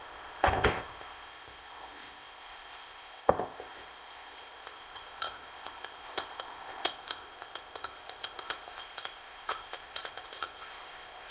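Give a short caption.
Kitchenware clattering.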